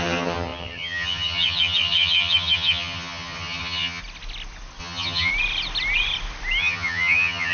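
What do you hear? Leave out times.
Outdoor nature ambience in three cut-together parts: dense, overlapping birdsong over a steady low rumble.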